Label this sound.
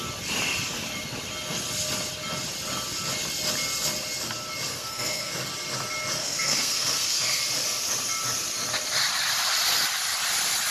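steam locomotive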